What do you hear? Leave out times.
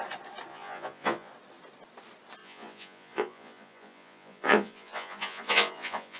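Workshop handling sounds: scattered clicks, taps and knocks of plastic and metal parts being picked up, set down and fitted by hand.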